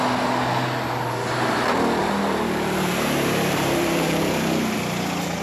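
Diesel engine of a Kenworth T800 tractor pulling a heavy crane load as it passes close by. It runs at a steady pitch at first, then from about one and a half seconds in its pitch rises and falls as it pulls past under load.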